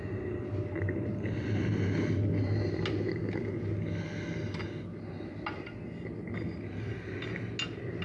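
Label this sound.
metal tools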